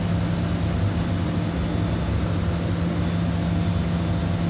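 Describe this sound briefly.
Industrial air compressor running with a steady loud hum and hiss.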